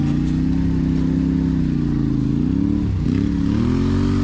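Adventure motorcycle's parallel-twin engine running steadily under light throttle. About three seconds in the revs dip briefly, then climb and hold at a higher note.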